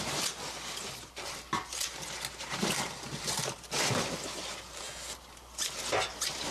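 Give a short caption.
Kitchen scissors snipping through the leafy green tops of large green onions (daepa), with the crisp rustle of the cut leaves being handled by gloved hands in a stainless steel sink. The snips come irregularly, several sharp ones spread across the stretch.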